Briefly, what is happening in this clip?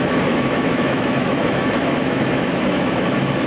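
Cabin noise inside the cargo hold of a C-17 Globemaster III in flight: the steady engine and air noise of its four turbofans.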